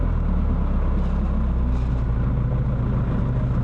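A vehicle engine idling nearby, a steady low hum.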